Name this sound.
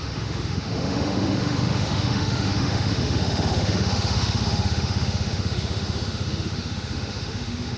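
vehicle engine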